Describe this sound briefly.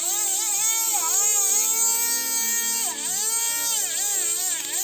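Battery-powered BG W-05 mini rotary grinder whining at very high speed with a radial attachment against an electroformed copper branch; its pitch repeatedly dips and rises as the tool is pressed in and eased off.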